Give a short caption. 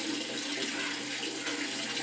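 Water running steadily from a tap, an even rushing that goes on without a break.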